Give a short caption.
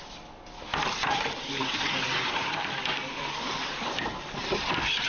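Long-handled baker's peel scraping and knocking against the brick hearth and iron mouth of a wood-fired bread oven, a rough, near-continuous scraping with sharp clicks and brief pauses.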